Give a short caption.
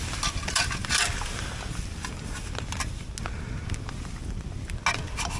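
Campfire wood crackling: faint, irregular ticks with a few sharper pops.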